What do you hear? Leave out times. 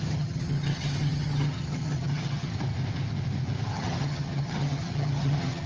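Steady low rumble with a fainter hiss above it, like city traffic noise.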